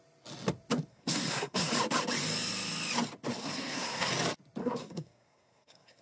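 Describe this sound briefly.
Power drill with a hole saw cutting through the shed's wall siding.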